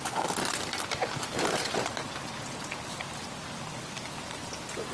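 Snap-on lid of a plastic bucket being pried open: a run of plastic clicks and rustles over the first two seconds, ending in one sharp snap, followed by a few faint ticks.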